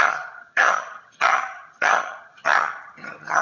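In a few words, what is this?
puppy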